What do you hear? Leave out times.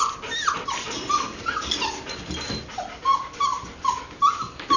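Four-week-old golden retriever puppies whimpering.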